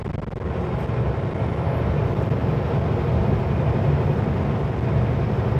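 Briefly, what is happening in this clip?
Kenworth W900L semi truck's diesel engine running on the highway, a steady low drone with road noise.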